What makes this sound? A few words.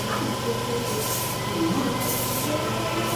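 machine hum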